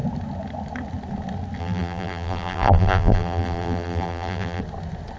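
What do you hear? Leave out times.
Scuba exhalation bubbles from a regulator, heard underwater through a waterproof camera housing.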